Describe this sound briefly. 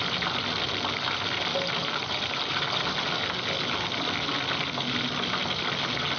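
Hot oil sizzling and crackling steadily as a whole scored fish deep-fries in a pot.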